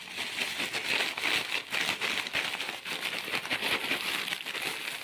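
Thin clear plastic shopping bag and the snack packets inside it crinkling and rustling as hands handle the bag to get the packets out. The crackle is continuous and irregular.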